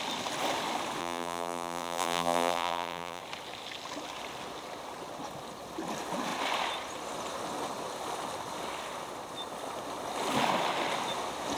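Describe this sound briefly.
Sea waves breaking on a pebble beach.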